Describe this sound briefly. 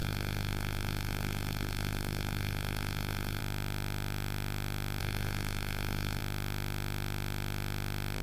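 Steady electrical hum and hiss from a videotape transfer with no program sound.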